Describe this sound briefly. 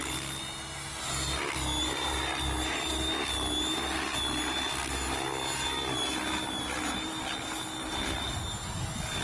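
Logo 600 SE electric radio-controlled helicopter in flight: a steady high whine from its motor and drivetrain over the whoosh of the main rotor blades. The whoosh swells and fades as it passes back and forth.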